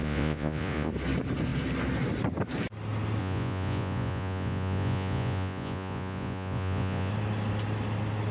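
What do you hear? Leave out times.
Inside a moving bus: engine and road noise running steadily.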